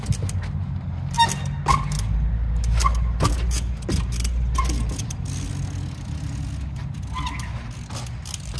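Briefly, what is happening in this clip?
Trials bicycle being hopped and balanced on gravel-filled timber steps: scattered sharp taps and knocks as the tyres land, clicking from the bike's mechanism, and a few short high squeaks, over a low steady rumble.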